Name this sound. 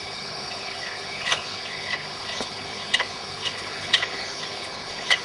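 carburettor tickler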